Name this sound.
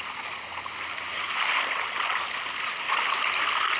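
stream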